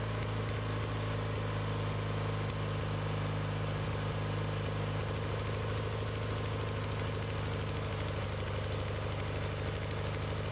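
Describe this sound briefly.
Kohler Magnum 20 engine running steadily on its freshly rebuilt carburetor.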